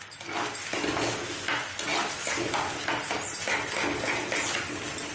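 Steel slotted spoon stirring and scraping thick semolina kesari around a clay pot in repeated strokes, working in freshly added sugar.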